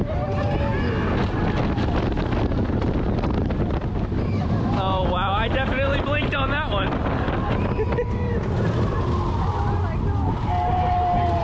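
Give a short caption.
Ride on the Slinky Dog Dash roller coaster: wind buffeting the microphone over the rumble of the moving train.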